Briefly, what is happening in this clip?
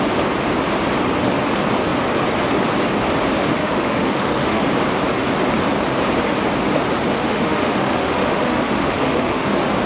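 Rushing mountain river flowing over rocks and small rapids: a steady, loud rush of water that does not change.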